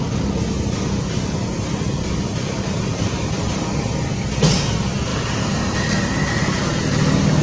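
Steady low hum of a motor vehicle engine running nearby, growing somewhat louder near the end, with a single sharp click about halfway through.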